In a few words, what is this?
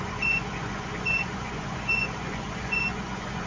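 turbo timer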